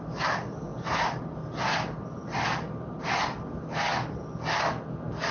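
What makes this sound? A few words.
dog brushing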